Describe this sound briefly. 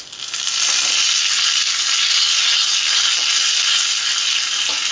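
Fresh curry leaves hitting hot oil in a small tempering pan with dried red chillies, spluttering and sizzling: the tempering (tadka) stage.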